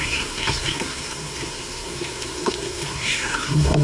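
Light clicks and knocks of an angler moving about and handling gear in a kayak, quieter in the middle, with a louder bump near the end.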